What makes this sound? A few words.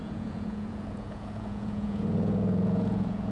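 car engine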